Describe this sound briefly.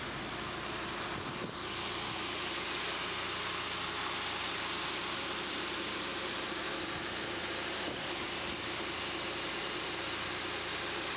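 Saab 900's four-cylinder engine idling steadily with the bonnet open, its tone shifting slightly a few times.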